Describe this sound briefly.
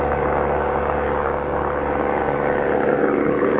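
Electric motor and pusher propeller of a 3D-printed RC model Abrams P-1 Explorer, running under power through the takeoff roll and climb-out as a steady whine.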